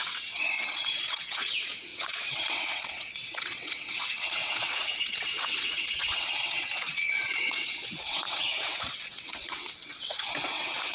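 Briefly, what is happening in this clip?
Footsteps rustling through leafy undergrowth on a woodland trail, with irregular crunches and snaps. Behind them runs a steady high insect hum.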